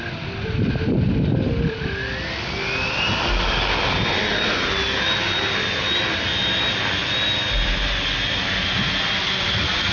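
Electric quadcopter's motors and propellers spinning up for takeoff: a whine that rises in pitch about two seconds in, then holds steady as the drone lifts off and climbs. A loud low rumble comes about a second in as it throttles up.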